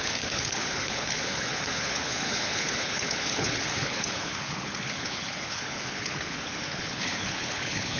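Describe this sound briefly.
Heavy rain falling steadily on a wet paved street and puddles: an even hiss with scattered ticks of single drops.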